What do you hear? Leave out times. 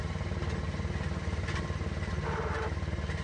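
Small engine of a Southern Railway M9 track speeder running steadily as the car travels along the line, with irregular clicks and clacks from the wheels and car body.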